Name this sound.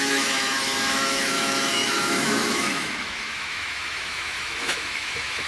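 power tool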